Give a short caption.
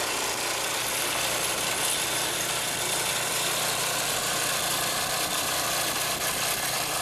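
Troy-Bilt Horse rear-tine tiller working hard, dry soil, its single-cylinder engine running steadily under load.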